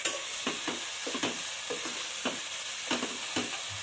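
Slotted steel spoon stirring and scraping onions, tomatoes and green chillies in a nonstick pot, about two strokes a second, over a steady sizzle of frying.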